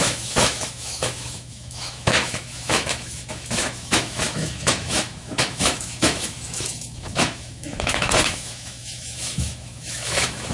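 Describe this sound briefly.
Dogs nosing and brushing right against the microphone: irregular close-up rustling and sharp clicks.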